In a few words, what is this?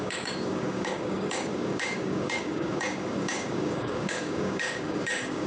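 hammer on anvil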